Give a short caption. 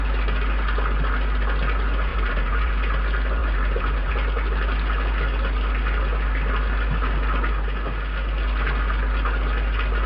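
Steady low electrical hum with an even hiss over it, the self-noise of a security camera's built-in microphone.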